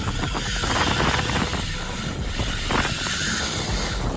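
Steady wind rumble buffeting the microphone, with sea and boat noise, on a small boat at sea.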